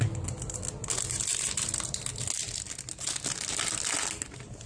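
Foil wrapper of a Yu-Gi-Oh Premium Gold booster pack being torn open and crinkled by hand, a dense rustling crackle that grows louder about a second in and again near four seconds.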